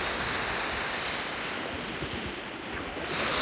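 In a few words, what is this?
surf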